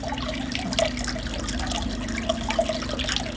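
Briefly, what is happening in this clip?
Aquarium water trickling steadily, with a fine patter of drips.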